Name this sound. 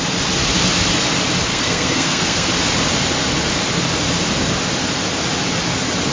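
wind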